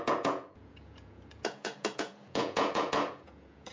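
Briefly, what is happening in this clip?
Hand tools working aluminium bar.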